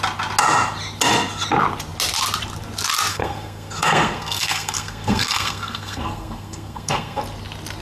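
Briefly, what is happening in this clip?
Batter being mixed in a stainless steel bowl: scattered knocks and clinks on the bowl.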